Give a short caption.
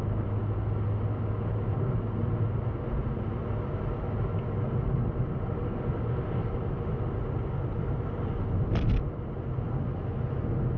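Car engine and tyre noise heard from inside the cabin while driving, a steady rumble.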